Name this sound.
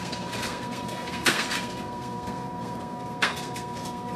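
knock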